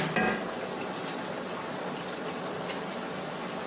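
Pasta water boiling steadily in a pot on a stovetop. Two short sharp clinks of a utensil against a pot come right at the start.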